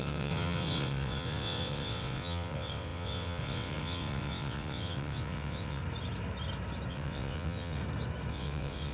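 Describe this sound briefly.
Cat 623 paddle scraper's diesel engine working under load while its elevator paddles clank and scoop dirt into the bowl.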